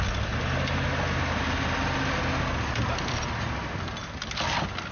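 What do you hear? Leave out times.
Pickup truck engine under load, pulling a snow-buried utility trailer free on a chain.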